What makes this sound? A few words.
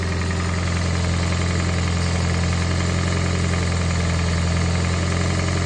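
car engine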